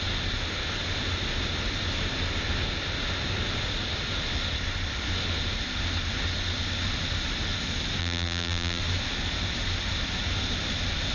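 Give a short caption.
Suzuki Bandit's four-cylinder engine running steadily while cruising at speed, mixed with a steady rush of wind and road noise on the bike-mounted camera.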